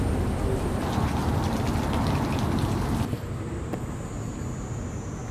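Light rain pattering, heard as a steady hiss full of small ticks. About three seconds in it cuts abruptly to a quieter hiss with a faint, high, steady whine.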